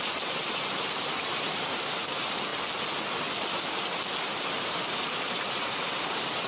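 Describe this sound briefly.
Soft, steady rain: an even wash of many raindrops that does not change.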